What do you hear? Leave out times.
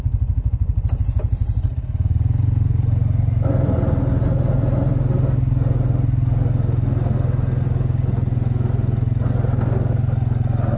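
CFMoto CForce 600 ATV's single-cylinder engine running under load while plowing snow.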